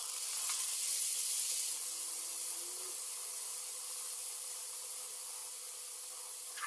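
Marinated chicken pieces sizzling in hot oil on an iron tawa as they are laid onto the griddle: a steady high hiss that eases slightly over the seconds.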